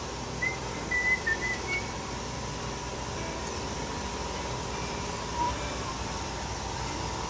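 Car running, a steady low rumble, with a few short high whistled notes about half a second in.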